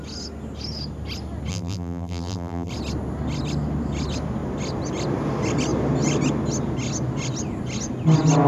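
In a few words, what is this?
nestling birds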